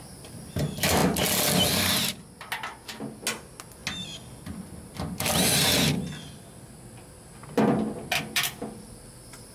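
24-volt brushless cordless driver with a socket running twice, for about a second and a half each time, backing out the 7 mm bolts that hold the fuel filler neck. Then a few light clicks near the end.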